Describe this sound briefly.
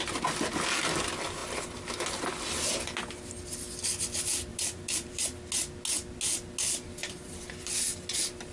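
Scrubbing deposits off the metal plate of a Lennox pulse furnace's air flapper valve by hand.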